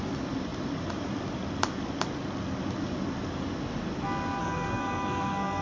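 Steady background hum and hiss. Two light clicks come about two seconds in, and a held, pitched tone sounds for under two seconds near the end.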